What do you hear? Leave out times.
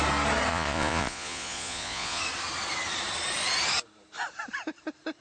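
Electric 1/10-scale RC touring cars racing, their motors making a high whine that rises and falls in arcs as they throttle and pass.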